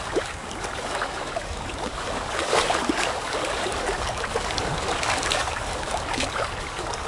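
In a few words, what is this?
lake waves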